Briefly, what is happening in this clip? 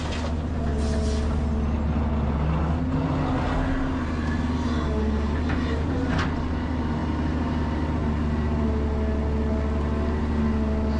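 Cat 320GC excavator's four-cylinder diesel engine running steadily, its note shifting under changing hydraulic load as the machine digs and swings.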